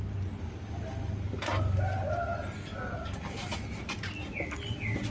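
A run of short, falling chirping calls in quick succession over a steady low hum, with a single sharp knock a little before them.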